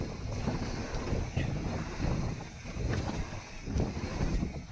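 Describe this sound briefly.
Mountain bike riding fast down a dirt and gravel trail: wind rushing over the microphone together with tyre roll, broken by frequent irregular knocks and rattles from the bike over bumps.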